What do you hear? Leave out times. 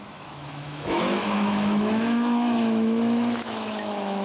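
BMW E30 M3 rally car's four-cylinder engine revving hard, its pitch rising and falling again and again through gear changes and throttle lifts.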